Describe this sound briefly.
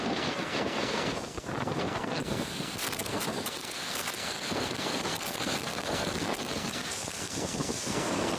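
Hurricane-force wind gusting through trees, with wind-driven rain and heavy wind buffeting on the microphone. The noise rises and falls in gusts, with several brief lulls.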